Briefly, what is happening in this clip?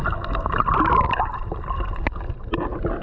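Muffled underwater sound of water gurgling and moving around a camera held below the surface, a low rumbling wash with a few faint clicks.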